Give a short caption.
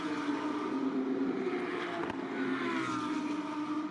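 A line of GT3 race cars passing one after another through a corner, engine notes falling and rising again and again through the gear changes, several cars overlapping with only brief lulls between them.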